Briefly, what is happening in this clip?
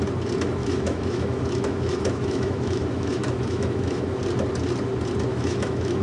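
Washing machine running: a steady motor hum over a low rumble, with a faint, even rhythm from the turning drum and an occasional small click.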